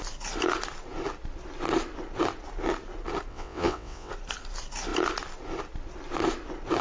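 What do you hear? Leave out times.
Close-up biting and chewing of soft, porous ice chunks.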